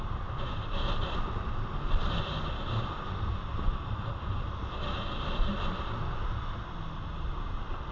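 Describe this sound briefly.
Wind rushing and buffeting over an action camera's microphone on a Honda Navi ridden at road speed, with a low, uneven rumble of road and vehicle noise underneath.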